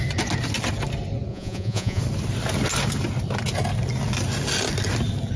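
Horticultural fleece being rustled as it is gathered and lifted off seedling trays, with scattered short crackles and scrapes.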